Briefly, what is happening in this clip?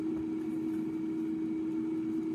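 Steady hum of an air fryer's fan running while food cooks, with a handful of sharp clicks and taps from a utensil on a tray and dishes.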